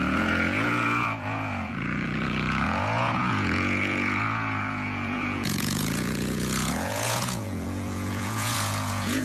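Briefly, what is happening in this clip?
Harley-Davidson motorcycle V-twin engine idling steadily.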